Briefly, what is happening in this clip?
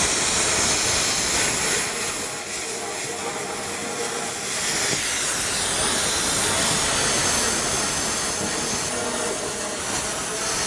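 Multiplaz 3500 water-vapour plasma cutting torch hissing as its jet cuts through thin, rusty steel exhaust pipe.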